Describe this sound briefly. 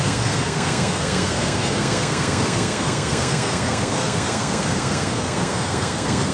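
A waterfall and the whitewater cascades below it rushing steadily over boulders.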